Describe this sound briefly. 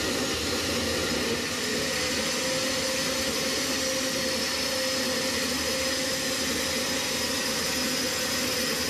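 Scheppach MSB1100 portable metal band saw running steadily, its blade cutting into a 40 mm square metal tube with 3 mm walls as the saw head is lowered.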